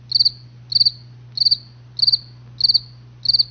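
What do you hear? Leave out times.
A cricket chirping steadily at night.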